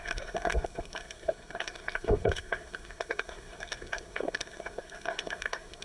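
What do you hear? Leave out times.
Underwater sound picked up by a camera in a submerged crab drop net: a steady watery hiss with irregular sharp clicks and crackles scattered through it, and one louder knock late on.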